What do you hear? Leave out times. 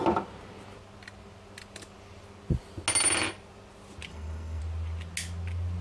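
Workbench handling noises: a hard plastic project enclosure and a steel combination square being picked up and set down on the countertop. They give a string of separate knocks and clicks.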